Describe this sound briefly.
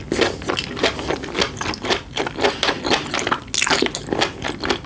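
Close-miked mouth chewing a mouthful of sea grapes and raw red shrimp.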